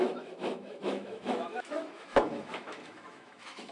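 Wood rubbing and scraping on wood in rhythmic rasping strokes, about two a second, with one sharp knock a little past halfway.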